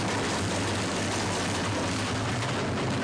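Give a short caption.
Motor-driven sugarcane crushing mill running steadily as cane stalks are fed into its rollers: an even mechanical hum with a noisy grind over it.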